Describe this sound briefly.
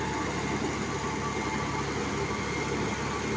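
Engine of a sand-piling rig running steadily at a constant speed.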